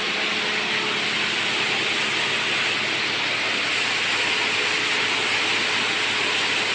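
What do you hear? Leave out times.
Industrial vegetable washing machine running: water churning and splashing in its frothing wash tank, a loud, steady rushing noise over a low, steady machine hum.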